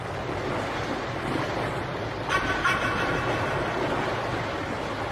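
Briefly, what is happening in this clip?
Steady rush of wind and water noise aboard a sailboat.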